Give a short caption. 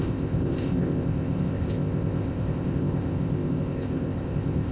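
Delaware hydraulic scenic elevator riding down, a steady hum in the cab with a few light clicks.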